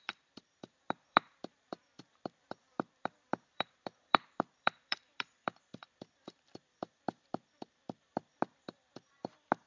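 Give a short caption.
Stone pestle pounding chili flakes and salt in a mortar.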